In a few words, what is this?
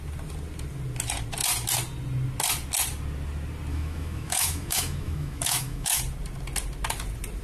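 toy buckle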